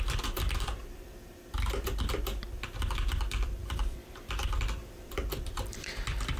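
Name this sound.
keyboard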